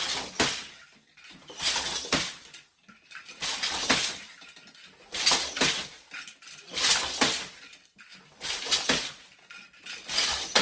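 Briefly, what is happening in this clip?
An 8-harness floor loom being woven on.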